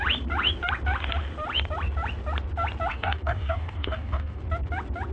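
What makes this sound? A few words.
background soundtrack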